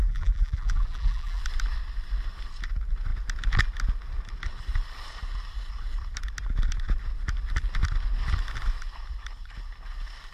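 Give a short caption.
Wind buffeting a body-worn camera's microphone at speed, heard as a heavy rumble throughout, with the hiss and scrape of edges carving packed snow rising and falling from turn to turn and scattered knocks over bumps.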